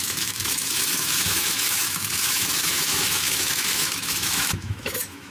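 Crinkling and rustling of something being crumpled or handled, dense and busy for about five seconds, then dropping to faint rubbing with a few light clicks.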